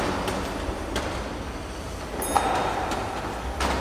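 Black metal folding chair dragged across a tiled floor: a continuous scraping rumble with a few knocks and a short squeak about halfway through.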